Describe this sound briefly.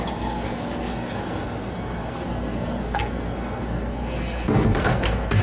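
Pickling vinegar poured into a glass measuring cup.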